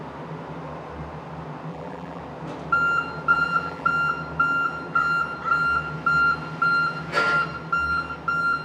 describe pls
Soundscapes > Urban
A work van backing up for a while with a beeping alarm. Eventually a crow gets involved as well.
ambience, caw, city, crow, field-recording, traffic, urban, vehicle